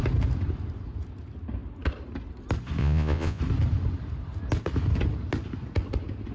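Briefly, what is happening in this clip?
Aerial firework shells bursting in quick succession.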